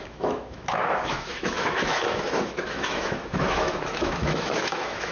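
Long cardboard shipping box being opened by hand: flaps tearing, cardboard scraping and rustling, and a sheet of paper slid out near the end.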